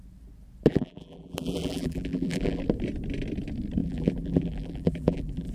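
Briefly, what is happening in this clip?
Handling noise from a camera on a foam flying wing as the wing is picked up and carried: the wing rubs and knocks against clothing, over a steady rumble.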